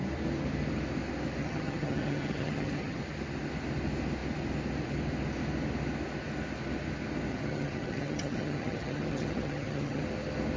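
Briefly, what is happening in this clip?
Excavator's diesel engine running steadily, with a constant whine over its low drone.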